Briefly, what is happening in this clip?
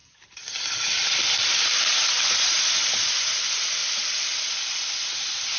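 Mantis shrimp frying in hot olive oil in an aluminium pan.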